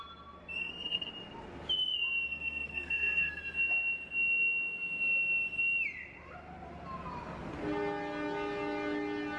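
A station official's whistle blown in one long steady blast of about four seconds, dropping off at the end: the signal for the train to depart. About two seconds later the locomotive's horn answers with a long held note.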